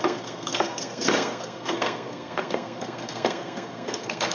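Metal meat-hanging hooks clinking and clattering as they are handled, a string of irregular sharp metallic clicks.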